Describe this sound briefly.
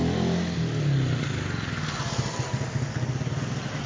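A motor vehicle's engine passing close on a street.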